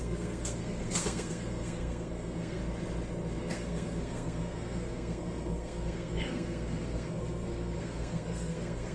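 A steady low machine hum, with a few light clicks and rattles as plastic food containers are opened.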